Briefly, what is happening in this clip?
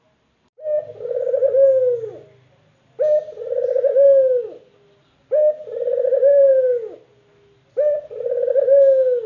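Male local collared dove (puter lokal) cooing in its cage.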